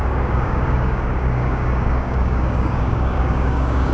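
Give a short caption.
A heavy container truck passes close by, its engine and tyres loud on the road.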